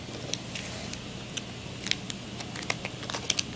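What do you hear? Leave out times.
Trading cards being handled: faint, irregular light clicks and rustles as the cards are picked up and turned over.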